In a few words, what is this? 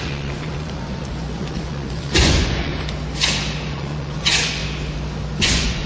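martial arts impacts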